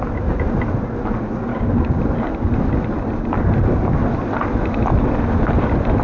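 Wind rumbling on the microphone of a camera riding on a moving bicycle, with a few faint light ticks from the bike rolling over the paving.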